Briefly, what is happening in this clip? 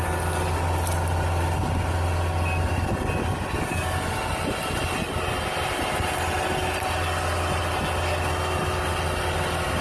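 Kubota DC-70 combine harvester's diesel engine running steadily at working speed.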